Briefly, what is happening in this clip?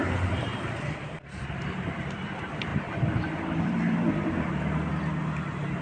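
Sports cars driving past on a roundabout, their engines running over traffic noise.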